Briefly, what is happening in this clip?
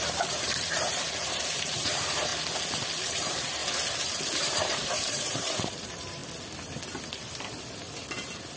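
Onion and garlic paste sizzling as it fries in hot oil in an aluminium kadai, stirred and scraped with a metal spatula.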